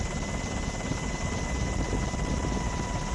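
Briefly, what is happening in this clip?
Helicopter running steadily, heard from on board: a deep constant rumble with a steady high whine over it.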